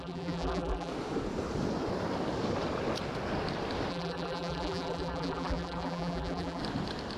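Surf washing over rocks, with wind on the microphone. About three seconds in there is a single sharp click, then a spinning reel is wound in with a faint regular ticking, about three ticks a second.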